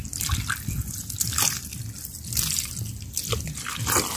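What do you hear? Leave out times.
Hands and bare feet squelching and splashing in wet, waterlogged mud: a string of irregular short wet squishes and drips over a low steady rumble.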